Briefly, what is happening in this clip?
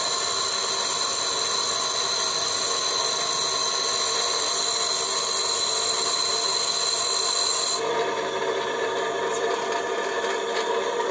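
Bench grinder running steadily while a high-speed steel tool bit is ground on its wheel to shape a 60° thread-cutting lathe tool.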